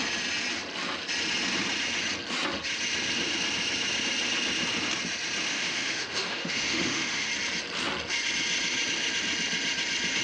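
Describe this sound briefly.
Electric drain-cleaning machine running steadily, its cable spinning through a drain line clogged with grease.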